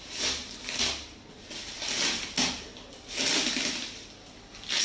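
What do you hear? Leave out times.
Clear plastic stretch wrap crinkling and rustling in irregular bursts as it is pulled and peeled off a cardboard box, with a couple of soft thumps.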